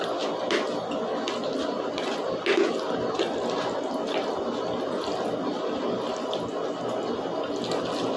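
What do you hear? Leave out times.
Close-miked eating of spaghetti: soft wet mouth clicks and smacks of chewing over a steady background hiss, with a few sharper clicks.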